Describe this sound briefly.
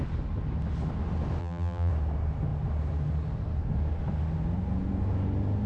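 Fast rescue boat's engine running hard at speed.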